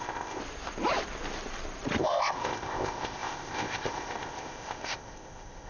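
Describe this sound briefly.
Footsteps and shuffling on grass.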